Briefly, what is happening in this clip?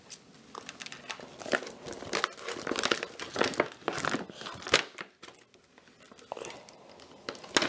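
Glossy paper gift bag crinkling and rustling in irregular crackles as it is handled and cut apart.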